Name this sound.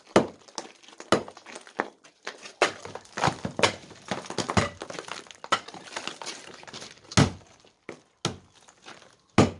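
sledgehammer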